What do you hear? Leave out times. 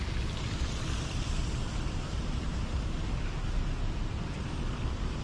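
Steady rushing outdoor noise with a strong, uneven low rumble.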